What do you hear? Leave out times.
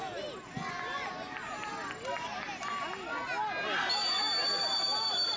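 Many overlapping voices of children and adults shouting and calling out.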